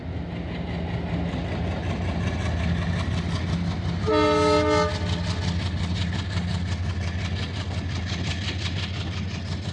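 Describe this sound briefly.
Express passenger train's locomotive horn sounding three long blasts.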